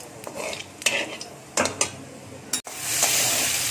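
A metal spatula stirring and scraping in a wok as food fries in hot oil, heard as a string of separate scrapes and knocks. About two and a half seconds in, the sound changes abruptly to a steady, even sizzle of frying.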